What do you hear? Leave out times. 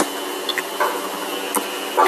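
Computer keyboard being typed on: about ten sharp key clicks at an irregular pace.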